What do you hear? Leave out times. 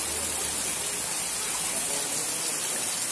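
Steady hiss of rain and floodwater running over a road, even and unbroken.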